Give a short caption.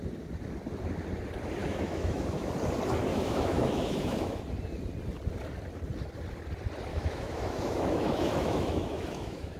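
Small waves breaking on a sandy beach and their foam washing up and draining back over the sand.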